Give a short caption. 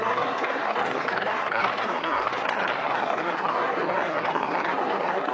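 Steady wind rush buffeting the microphone on a moving motorcycle, with motorcycle engine noise mixed in beneath it.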